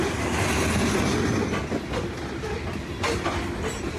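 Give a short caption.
Loaded BNSF coal train rolling past: steel wheels of the hopper cars clicking over rail joints over a heavy rumble.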